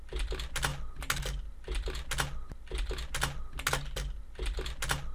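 Computer keyboard typing: a continuous run of irregular keystrokes as a line of code is entered.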